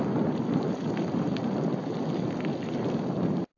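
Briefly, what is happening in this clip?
Wind rushing over the microphone while riding along a gravel path, with the crackle of tyres on the surface.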